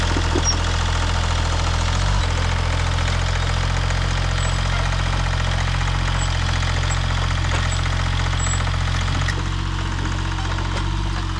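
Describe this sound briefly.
Yanmar YB25 mini excavator's diesel engine running steadily as the machine tracks and grades with its blade.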